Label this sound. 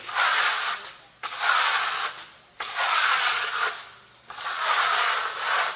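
trowel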